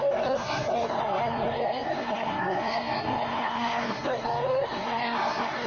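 Stifled snickering and giggling: a string of short, rising-and-falling pitched sounds.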